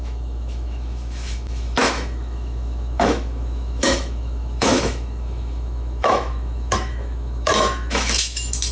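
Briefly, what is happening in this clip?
Metal kitchen utensils and stainless pans knocking and clinking on a steel counter as they are set down and piled into a saucepan: about a dozen sharp, irregular knocks, some briefly ringing, over a steady low hum.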